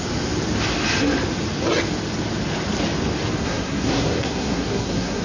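Chopped upo and patola with salmon sizzling in an aluminium pot as a metal spoon stirs them, with a few short scrapes and knocks of the spoon on the pot about half a second in, one and a half seconds in and near the end.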